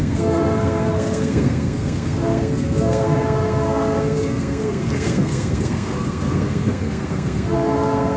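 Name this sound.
train horn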